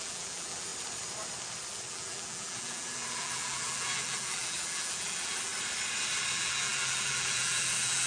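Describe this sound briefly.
Rockwell vertical band saw resawing a wide board in half, a steady rush of cutting over the machine's hum.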